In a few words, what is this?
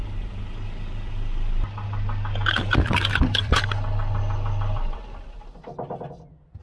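car engine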